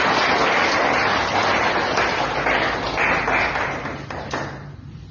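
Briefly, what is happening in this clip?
An audience applauding.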